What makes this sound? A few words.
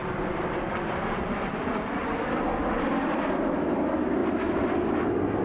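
jet aircraft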